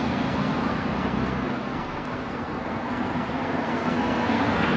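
A motor vehicle's engine running with a steady low hum over street noise, growing a little louder toward the end.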